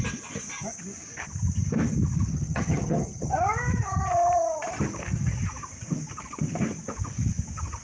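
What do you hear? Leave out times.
Red clay bricks being unloaded from a pickup bed and dropped onto a pile, giving short, irregular clinks and knocks of brick on brick.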